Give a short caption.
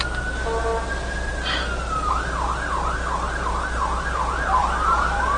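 Emergency vehicle siren, first in a fast warbling yelp.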